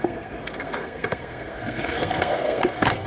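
Extra-wide skateboard's wheels rolling over concrete, getting louder as it approaches, then sharp clacks near the end as the board strikes the rail and the truck slips under it, ending the trick in a bail.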